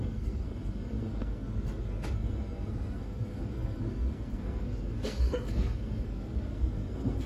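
Interior running noise of a PESA EN97 electric multiple unit moving along the track: a steady low rumble of wheels and traction equipment. A sharp click comes about two seconds in, and a brief sharper noise comes about five seconds in.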